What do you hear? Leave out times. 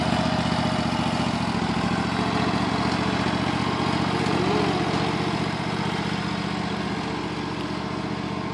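Craftsman riding lawn tractor's engine running steadily as it drives across a lawn.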